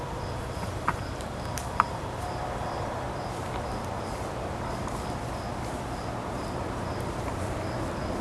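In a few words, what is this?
cricket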